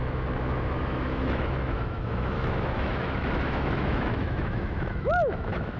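Yamaha Aerox scooter's single-cylinder engine running at a steady road speed, with wind rushing over the microphone. About four and a half seconds in, a brief whistle-like chirp rises and falls.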